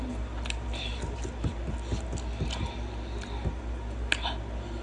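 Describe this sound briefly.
Close-up chewing and mouth sounds of someone eating saucy noodles, with a few sharp clicks of a plastic fork against a glass dish, over a steady low hum.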